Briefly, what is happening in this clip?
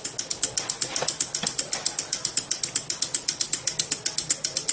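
Three relays in a relay-based LED chaser circuit clicking in a fast, even rhythm as they switch one after another.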